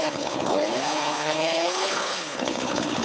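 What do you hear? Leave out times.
Two-stroke gas chainsaw cutting through a fallen tree trunk at high revs. Its engine pitch dips and climbs back again and again as the chain bites into the wood or the throttle is eased.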